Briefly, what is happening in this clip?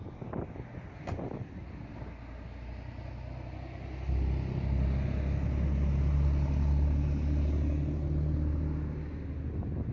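A road vehicle passing by.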